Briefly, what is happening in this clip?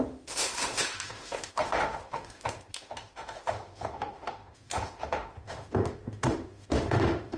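Handling clear plastic storage boxes and biscuit packets on a stone counter: a string of light clicks and knocks from boxes and lids being set down.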